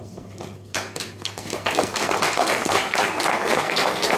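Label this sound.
applause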